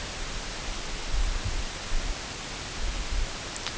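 Steady hiss of a headset microphone's noise floor, with uneven low rumbles and one faint click near the end.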